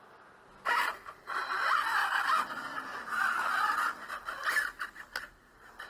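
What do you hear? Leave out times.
Arrma Kraton RC truck driving off across a grass lawn.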